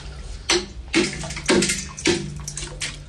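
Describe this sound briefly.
Water splashed and sloshed by hand in a large stainless-steel dough mixer bowl, a run of short sharp splashes in two bursts.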